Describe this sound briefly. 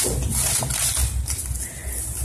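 Soft, irregular rustling and crinkling of craft paper as paper strips are woven through slits cut in a paper sheet.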